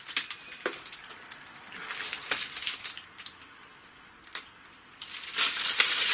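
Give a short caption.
Clear plastic wrapping crinkling and crackling as it is handled and crumpled, in two spells.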